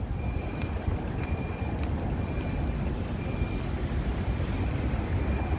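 Steady low outdoor rumble of town-square background noise, growing slightly louder, with a faint thin high tone that comes and goes.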